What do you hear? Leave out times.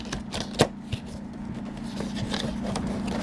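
Cardboard toy box being opened by hand: scattered clicks, scraping and rustling as the tab and flaps are worked loose and the inner tray slides out.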